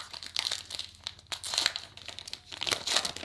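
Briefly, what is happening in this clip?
The wrapper of a Topps Heritage Minor League baseball card pack being torn open and crinkled by hand, making irregular crackles and rustles.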